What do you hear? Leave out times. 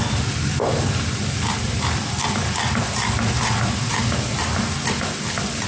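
Cleaver chopping garlic on a wooden chopping board.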